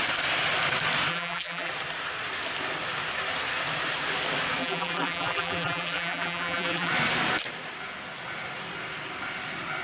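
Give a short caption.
Model train running through a layout level crossing: a rushing, hissing run of wheels on track with a faint motor hum, swelling to its loudest as the train passes.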